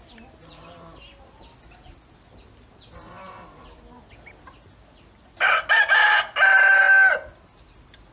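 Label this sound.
rooster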